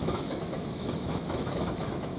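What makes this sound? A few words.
steam train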